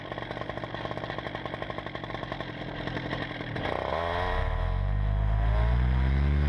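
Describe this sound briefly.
Paramotor two-stroke engine running at takeoff power, its carburetor screen just cleared of pocket lint.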